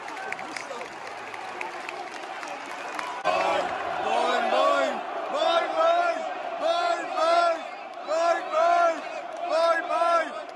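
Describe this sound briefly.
Football crowd erupting in a roar as an equalising goal goes in.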